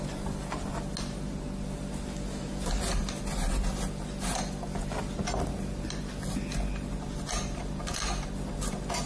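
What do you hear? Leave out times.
Serrated knife cutting a raw green mango on a wooden cutting board: irregular clicks and knocks as the blade goes through the firm flesh and meets the board, over a faint steady hum.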